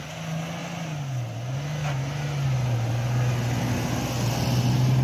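Toyota FJ Cruiser's 4.0-litre V6 revving up and down twice as it works through deep snow, then holding a steady, growing pull as the wheels churn and throw up snow.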